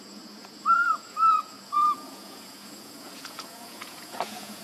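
A young macaque gives three short coo calls in quick succession, each rising then falling in pitch, over a steady high insect buzz.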